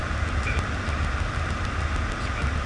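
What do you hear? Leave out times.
Steady in-flight cockpit noise of a Boeing 747.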